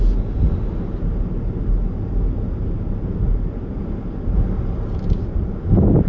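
Pickup truck crawling slowly down a steep rocky trail, heard inside the cab as a steady low rumble of engine and tyres over rock, with a louder surge about six seconds in.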